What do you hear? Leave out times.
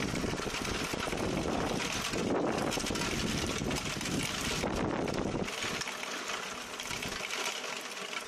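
Heavy thunderstorm downpour.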